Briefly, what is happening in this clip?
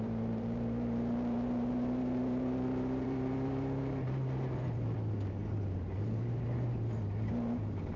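Car engine heard from inside the cabin while driving.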